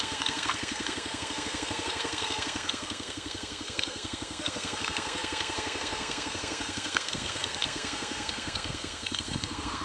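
A vehicle engine idling close by, a fast, even low putter that holds steady throughout, with faint chirps near the end.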